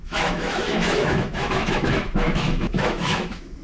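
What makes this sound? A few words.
paintbrush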